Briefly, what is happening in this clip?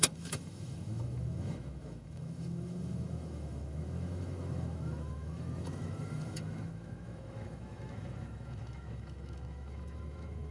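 Turbocharged SR20DET four-cylinder of a 1999 Nissan Silvia S15 Spec R, heard from inside the cabin, pulling away and accelerating, its revs climbing in several long rises and dropping back at each gear change.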